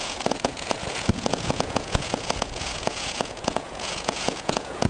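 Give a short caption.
Fireworks going off: a dense run of sharp pops and crackles over a steady hiss, with the odd deeper bang.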